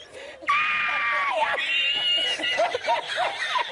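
A man laughing uncontrollably: after a brief pause, a long high-pitched squeal of a laugh begins just under a second in, a second, higher squeal follows, and then a run of quick short bursts of laughter.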